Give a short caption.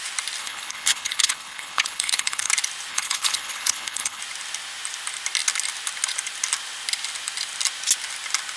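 Small irregular metallic clicks and taps of tweezers and a soldering iron tip against wire leads and solder lugs in an aluminium amplifier chassis, while leads are desoldered from old capacitors. The clicks come over a faint steady hiss.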